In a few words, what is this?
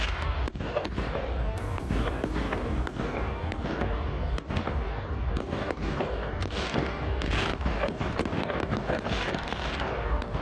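fireworks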